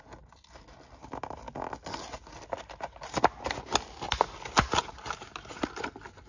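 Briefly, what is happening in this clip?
A Hot Wheels blister pack being opened by hand.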